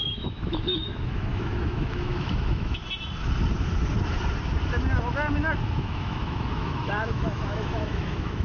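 Street traffic running steadily, with several short vehicle horn honks; the clearest honk comes just before the end.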